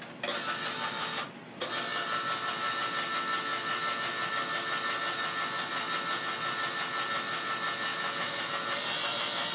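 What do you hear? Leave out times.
Hamilton Beach electric can opener's motor running as it turns a can and cuts the lid off without leaving a sharp edge.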